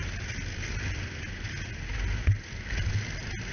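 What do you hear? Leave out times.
Racing kart engines running in a pack, heard from the onboard camera of one kart, with the kart's own engine loudest.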